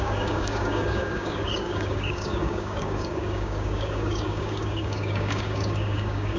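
A weighted gill net feeding out of a hand into the water, its sinkers giving scattered light clicks and ticks over a steady low rumble.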